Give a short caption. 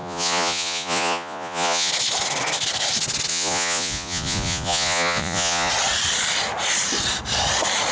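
Sanding rust off the sheet-metal cowl of a 1950 Ford F1 pickup.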